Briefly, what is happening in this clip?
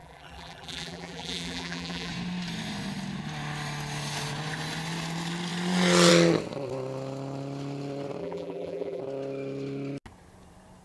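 Rally cars on a gravel stage.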